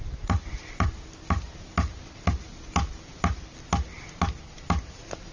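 Steady series of sharp knocks, about two a second, evenly paced like a tool striking again and again.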